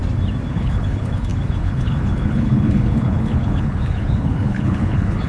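A cat chewing and lapping tuna off a plate, small wet clicks close up. Birds chirp repeatedly in short falling notes over a steady low background rumble.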